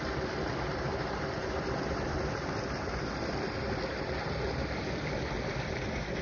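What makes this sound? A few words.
stream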